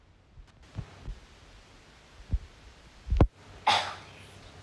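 A few dull low thumps, the loudest about three and a half seconds in, followed about half a second later by a short cough.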